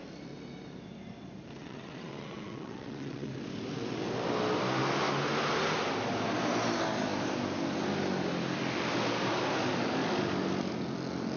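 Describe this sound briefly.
Engines of several flat-track racing motorcycles running hard at race pace.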